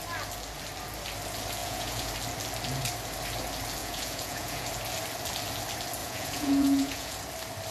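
Steady rain falling on a paved street, with single drops striking close by. A short, loud, low-pitched beep sounds once about six and a half seconds in.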